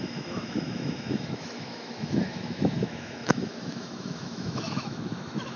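Outdoor central air-conditioning condenser unit running, a steady mechanical whir with a thin high whine, and a single sharp click about three seconds in.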